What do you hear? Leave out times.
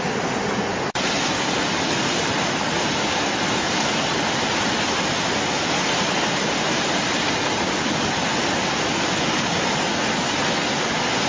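Fast-flowing muddy floodwater rushing in a river torrent: a loud, steady, even rushing noise with no breaks.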